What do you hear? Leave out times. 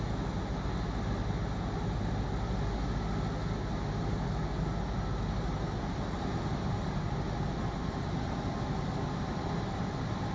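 Steady drone of a light aircraft's engine and propeller with rushing airflow, heard from inside the cockpit.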